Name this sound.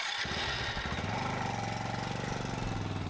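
engine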